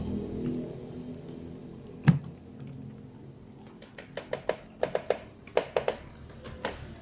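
Several cats crunching dry kibble from a plastic tray. There is one sharp knock a couple of seconds in, then a quick, irregular run of crisp crunching clicks over the last few seconds.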